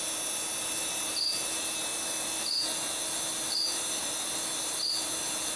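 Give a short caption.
A cricket chirping.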